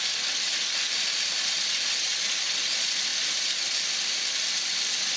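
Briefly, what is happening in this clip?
Small food processor motor running steadily at full speed, pureeing cashews with chopped bell peppers to a fine paste.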